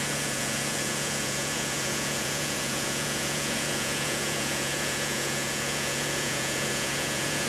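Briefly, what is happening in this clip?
Dremel rotary tool running at high speed while its small bit cuts a profile in MDF: a steady whine over a dense hiss, with a few steady hums underneath.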